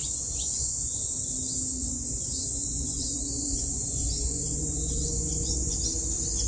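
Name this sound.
swallows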